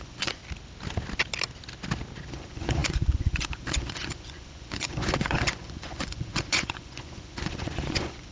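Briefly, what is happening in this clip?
Scattered small metal clicks and taps, with some sliding and scraping, as the headstock is shifted on a Taig mini lathe's aluminium bed and hex keys work its screws and are set down.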